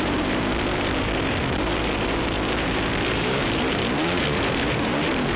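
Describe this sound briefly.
Dirt bike engine racing, its pitch rising and falling again and again as the rider works the throttle through the turns. Picked up very loud and close by a camera mounted on the bike's handlebars.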